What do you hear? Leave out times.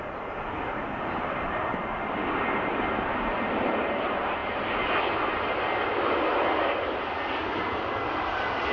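Airbus A320neo with Pratt & Whitney geared turbofan engines landing.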